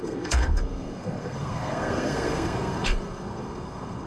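Bonnet release lever pulled on a Suzuki hatchback: the bonnet latch pops with a sharp knock about half a second in. A second, lighter click comes about three seconds in.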